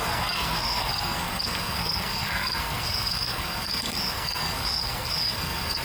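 Crickets chirping steadily in a high, evenly pulsing call, with two short sharp clicks about four and six seconds in.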